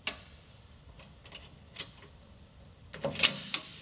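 Metal latch handle on a steel electrical cabinet door being turned and worked: a string of sharp clicks and clanks, with a louder cluster of metallic rattling about three seconds in.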